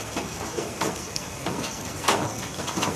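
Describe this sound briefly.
Outdoor storm ambience: a steady hiss with scattered, irregular sharp ticks and taps throughout.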